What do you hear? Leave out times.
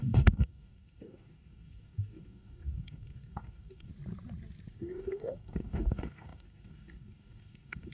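Muffled sound of water moving around a submerged phone: irregular low sloshing and rumbling, with scattered clicks and knocks and a few louder surges.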